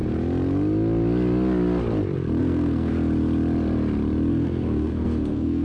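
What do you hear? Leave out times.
Pit bike's single-cylinder engine revving up and down as it is ridden on a dirt trail, its pitch climbing and dropping several times with the throttle and gear changes.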